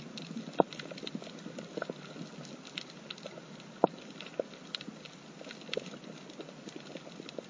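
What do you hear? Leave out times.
Underwater coral reef soundscape heard through a camera housing: a dense, irregular crackle of snapping shrimp over a steady hiss.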